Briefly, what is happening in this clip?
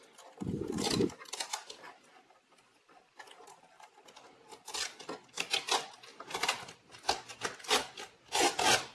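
Protective plastic film being peeled off keyboard keys.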